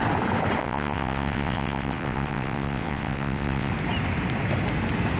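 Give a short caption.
Road traffic.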